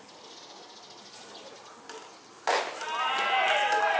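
A pitched baseball smacking into the catcher's mitt with one sharp pop more than two and a half seconds in, then loud drawn-out shouted calls from voices at the field.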